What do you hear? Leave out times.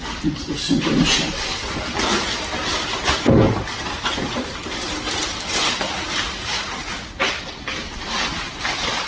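Cardboard boxes and foam packing being handled and shifted about on a wooden table.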